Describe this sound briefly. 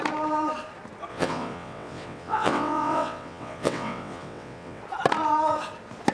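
Tennis rally on grass.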